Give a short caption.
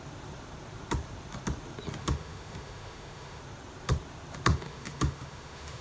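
Laptop keyboard being tapped in scattered, irregular keystrokes, single clicks and short clusters with pauses between them.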